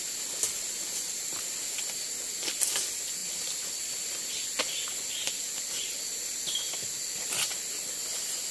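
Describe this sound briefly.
Steady high-pitched drone of forest insects, with scattered sharp clicks and knocks throughout.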